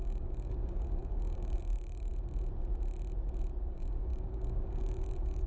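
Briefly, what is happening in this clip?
Steady road and engine noise inside a car's cabin at highway cruising speed: a low rumble with a steady hum over it.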